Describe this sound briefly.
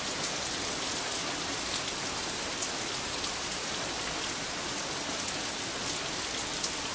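Heavy rain falling steadily: a dense, even hiss of drops with fine scattered ticks.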